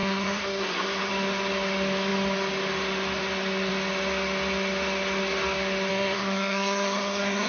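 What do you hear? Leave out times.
Blender running steadily, grinding soaked dried chiles in their soaking water into a smooth purée: an even motor hum with a whirr over it.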